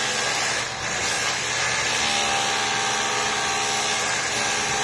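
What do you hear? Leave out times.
SDS hammer drill with a chisel bit hammering against a concrete floor to break out carpet tack-strip nails. The motor and hammering run loud and continuous, with a few brief dips.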